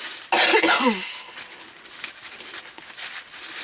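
A person coughing once, a harsh burst about half a second in whose voiced tail falls in pitch, lasting about half a second.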